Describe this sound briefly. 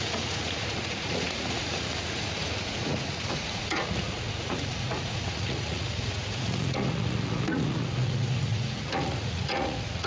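Pork and skirt steak sizzling on a grill, with metal tongs clicking against the grate as the meat is turned.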